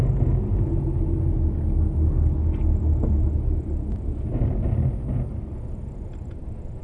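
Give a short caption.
Steady low road rumble of a car driving on a slushy highway, heard from inside the cabin.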